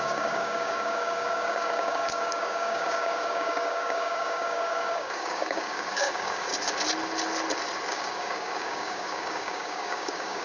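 Kitchen knife cutting thick fried tofu on a wooden board, a few soft knocks over a steady hum that stops about five seconds in. Then chopsticks stir cooked green peppers in a glass container, with a quick run of clinks about six and a half seconds in.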